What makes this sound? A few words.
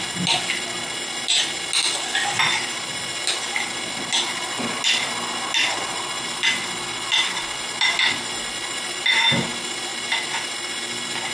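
spoon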